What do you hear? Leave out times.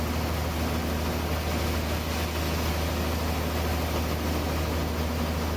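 Large band sawmill running steadily while its blade cuts lengthwise through a big log: a loud, even machine drone with a deep hum underneath.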